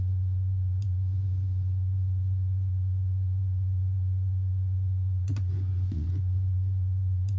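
A steady low hum with a few faint clicks, one about a second in and others near the end.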